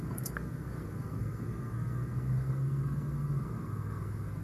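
Low steady engine hum that rises slightly in pitch for a second or so and then drops back, with a faint click about half a second in.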